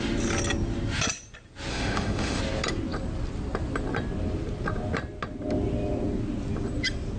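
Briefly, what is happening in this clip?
Scattered sharp metallic clinks and clicks of a breaker bar and socket being worked on a front axle's 32 mm spindle nut, with short gaps between them.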